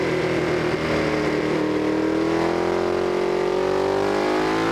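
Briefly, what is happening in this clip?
Ducati 848's L-twin engine under way, its pitch rising and falling again and again as the bike accelerates and slows through the bends, over a steady rush of wind.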